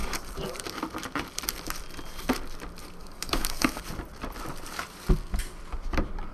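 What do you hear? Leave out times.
Plastic shrink-wrap being torn and crinkled off a cardboard box, with irregular crackles and the knocks and scrapes of the box being handled.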